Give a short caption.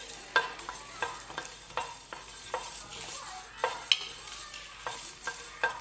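Wooden spatula stirring coriander seeds and dried red chillies dry-roasting in a nonstick pan.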